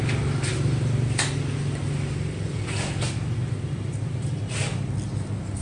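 Scattered small clicks and rattles as wire clips are handled and clamped onto a cordless drill's battery terminals, over a steady low hum.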